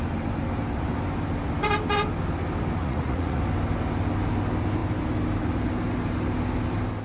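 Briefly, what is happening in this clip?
Hino AK8 bus engine running under way, its note stepping up as it pulls through the gears.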